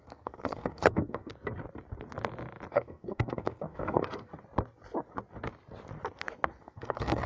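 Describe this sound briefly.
Handling noise from a phone being picked up and moved about: irregular knocks, rubs and scrapes right on its microphone.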